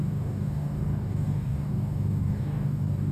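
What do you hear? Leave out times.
Steady low hum of background room noise.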